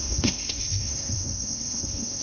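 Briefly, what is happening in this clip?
Steady high-pitched chorus of crickets or similar insects.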